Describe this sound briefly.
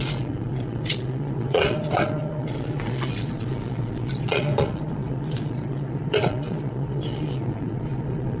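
Aluminium soda cans being set onto wooden pantry shelves and knocking against one another.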